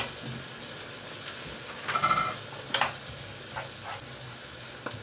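Shallots, carrots and dried shrimp sizzling in oil in a frying pan as they are stir-fried, with a couple of sharp clicks from the wooden spatula against the pan. A brief high-pitched sound about two seconds in.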